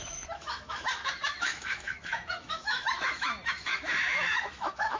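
A tabby-and-white cat vocalising with its mouth wide open, a rapid run of short calls, several a second.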